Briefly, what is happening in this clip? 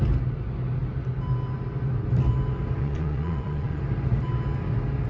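Hyundai Grand i10 Nios at high speed in fourth gear, around 165 km/h, heard from inside the cabin: a steady engine drone under road and wind noise, the engine note climbing slowly as it pulls for top speed.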